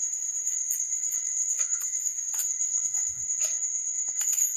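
Crickets trilling steadily at a high pitch, with faint light scrapes and taps of a steel spoon spreading tomato chutney over bread in an iron pan.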